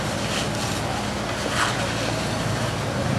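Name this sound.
fire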